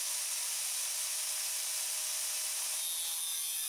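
Corded Makita angle grinder with a thin cut-off disc running at full speed with a steady high whine. Near the end the disc bites into a rusty steel bar, and the motor's pitch falls under the load as it starts cutting.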